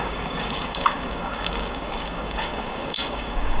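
Kitchen tongs lifting cheesy steak-and-onion filling from a frying pan: a few faint clicks and soft squishes, otherwise quiet. There are two light clicks about a second in and one sharper click about three seconds in.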